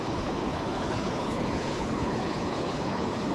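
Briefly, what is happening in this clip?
Steady rumble of wind buffeting the microphone over breaking surf, holding an even level throughout.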